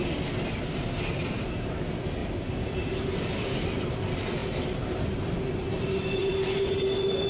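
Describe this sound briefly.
A train of empty steel coal hoppers rolling past on a curve: a steady rumble of wheels on rail with a continuous hum, and brief high-pitched wheel squeals now and then from the wheels rubbing the rail on the curve.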